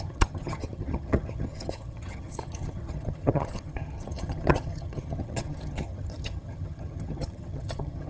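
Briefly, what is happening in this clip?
Close-miked eating of spicy fried noodles.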